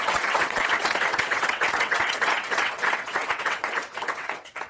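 Applause, many hands clapping steadily, dying away near the end.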